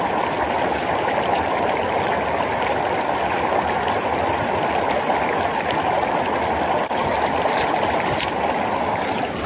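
Shallow mountain stream rushing steadily over rocks right at the microphone, with a single sharp tap about eight seconds in.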